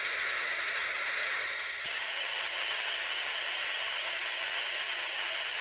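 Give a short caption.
Steady rushing hiss of flowing floodwater.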